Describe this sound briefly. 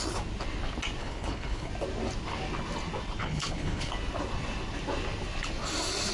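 Close-miked eating sounds: a man chewing with wet mouth clicks and smacks, and his fingers squishing and mixing rice into pork curry. Scattered sharp clicks with a few short rustling smears.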